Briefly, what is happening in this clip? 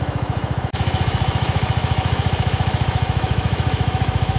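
Small single-cylinder scooter engine, a SYM Woo 115, idling steadily with a fast, even beat, while insects buzz high and steady over it.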